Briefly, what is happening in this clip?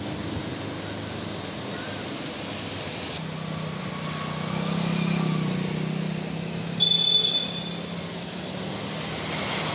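Motor traffic driving through a flooded street.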